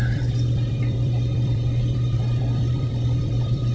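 Steady low hum with a faint background hiss, the room tone of the recording while no one speaks.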